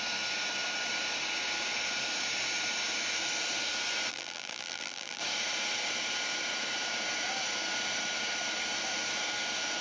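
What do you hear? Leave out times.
Turbine helicopter running on the ground with its rotor turning: a steady high turbine whine over a constant rush of engine and rotor noise, holding level throughout.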